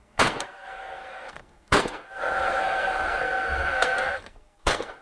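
Paslode cordless gas framing nailer toenailing a 2x4 stud: three sharp nail shots, spaced about one and a half and three seconds apart, each followed by the tool's fan whirring steadily before it stops.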